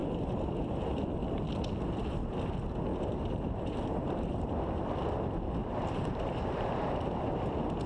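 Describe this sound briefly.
Wind buffeting the microphone over the rumble and rattle of a mountain bike rolling fast down a stony gravel track, with scattered small clicks from the bike. Steady throughout.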